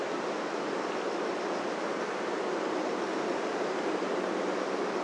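Steady, even rushing noise with no distinct events in it.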